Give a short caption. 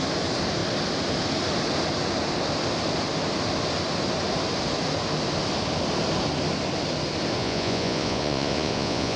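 Rubber-tyred Montreal metro train running at speed through a tunnel, heard from inside the car: a steady, loud rumble and hiss.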